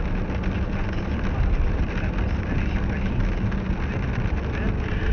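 Car driving: steady engine and road noise.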